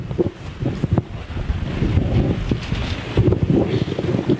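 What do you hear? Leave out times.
Handling noise from a handheld microphone being passed along: irregular rubbing, rumble and bumps on the mic.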